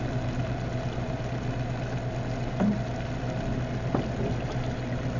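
Steady low hum of the aquarium's running equipment, with a couple of faint light clicks about three and four seconds in.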